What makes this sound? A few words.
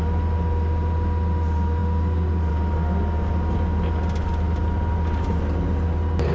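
track loader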